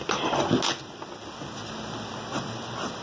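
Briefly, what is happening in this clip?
Colored pencil scratching lightly on sketchbook paper.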